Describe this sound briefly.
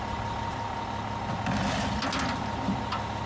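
Front-loading garbage truck's engine idling steadily, with a steady high whine over it. Recyclables are tipped into the steel carry can on its forks, so bottles, cans and tubs clatter and knock against the can.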